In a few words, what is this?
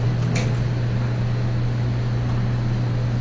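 glassware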